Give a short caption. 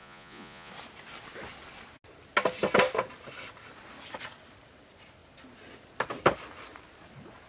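Insects trilling.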